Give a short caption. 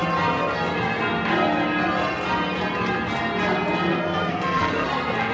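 A ring of eight church bells, tenor 22 cwt in E flat, being rung in full-circle change ringing: a continuous, even sequence of overlapping bell strikes, with the deep tenor sounding in each change.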